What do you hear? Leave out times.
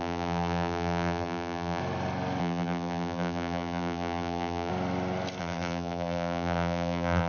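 Petrol lawn mower engine on an old walk-behind mower deck converted to remote control, running steadily at a constant speed as the mower drives across the grass.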